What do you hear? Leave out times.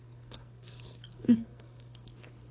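Close-miked mukbang eating of steamed blue crab: irregular wet chewing, lip smacks and small crunches and clicks as crab meat is picked from the shell and eaten. A steady low hum runs underneath.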